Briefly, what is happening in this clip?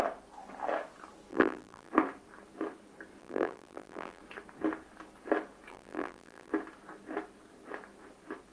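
Close-up chewing and crunching of water-soaked, fully roasted edible clay (nakumatt).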